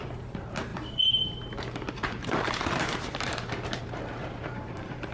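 Plastic shredded-cheese bag crinkling and rustling in short scattered bursts as shredded cheese is shaken out and sprinkled over a foil pan of macaroni. A short, high, steady beep sounds about half a second in.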